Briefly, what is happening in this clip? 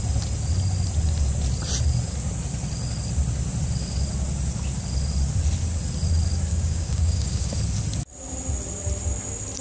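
Insects chirping in the grass.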